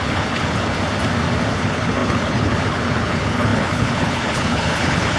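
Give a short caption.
Steady rumbling noise of a loaded hand-pulled utility cart rolling along a hog-barn walkway.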